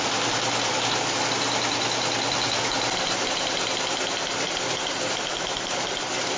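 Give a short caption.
Electromechanical Teletype machine running, a loud, continuous mechanical clatter from its printing and paper-tape mechanisms.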